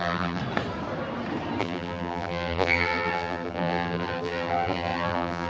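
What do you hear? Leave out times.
Indistinct voices of people talking nearby.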